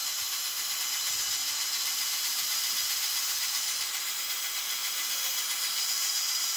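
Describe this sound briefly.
Cordless drill motor running steadily under load as it drills a hole through a thin strip.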